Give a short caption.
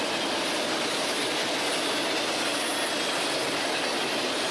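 Double-stack intermodal container train rolling past close by: a steady, loud rumble of steel wheels on rail as the well cars go by.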